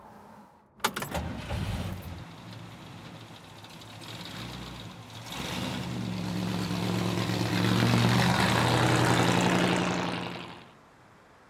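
Engine of a 1940s car running as the car drives by, with a sharp click about half a second in. The engine grows louder, holds, then fades away near the end.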